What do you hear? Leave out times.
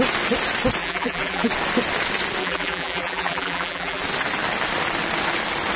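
Steady rain falling, an even hiss with many sharp drop ticks through it.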